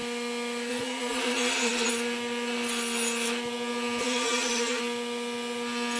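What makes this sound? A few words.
bench grinder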